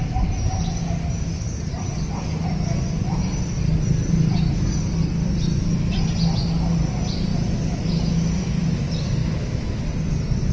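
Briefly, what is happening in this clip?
Outdoor ambience: birds chirping in many short, high calls scattered throughout, over a steady low background rumble.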